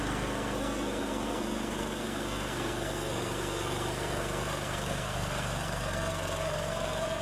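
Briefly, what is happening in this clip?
Single-cylinder 420cc Predator engine of a homemade articulating 4x4 mini truck running steadily under load as the machine climbs a steep, muddy hill.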